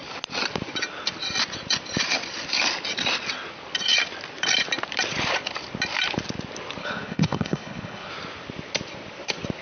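A thin metal hand tool clinking, knocking and scraping on river stones and gravel, in irregular sharp strikes.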